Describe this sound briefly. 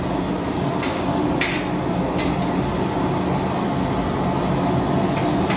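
Hand hammer striking a punch held on red-hot flat bar stock on a steel anvil.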